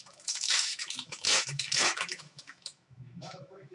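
Trading-card pack wrapper being torn open and crinkled by hand: a run of short, scratchy rips and rustles.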